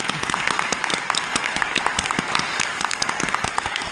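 Audience applauding: many people clapping at a steady level.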